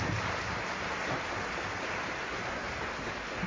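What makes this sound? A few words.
audience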